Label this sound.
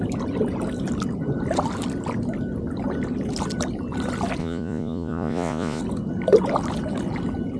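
kayak paddle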